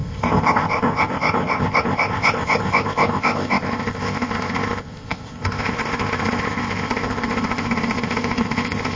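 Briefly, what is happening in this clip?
Rasping strokes of a part being filed by hand, in several stretches that stop abruptly and start again.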